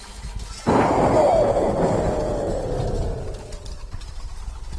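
A sudden loud burst of noise about half a second in, with a falling tone inside it, dying away over about three seconds; a couple of short clicks follow near the end.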